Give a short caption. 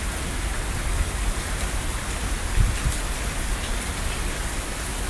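Heavy rain falling steadily, with a low rumble of thunder underneath.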